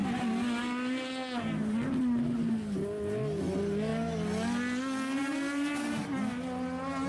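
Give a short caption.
BMW E36 3 Series rally cars driven hard through a tight turn on tarmac, one after the other.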